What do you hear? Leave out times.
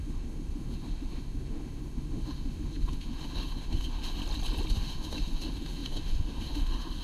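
A hooked cutthroat trout splashing and thrashing at the water's surface beside the boat, over the steady low rumble of the trolling boat's motor.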